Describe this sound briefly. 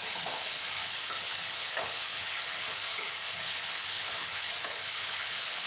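Fiddlehead fern greens sizzling in hot oil in a metal pot, with a steady hiss, while a metal spatula stirs them, clinking and scraping against the pot now and then.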